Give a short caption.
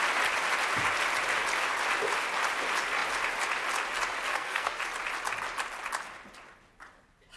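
Large audience applauding steadily.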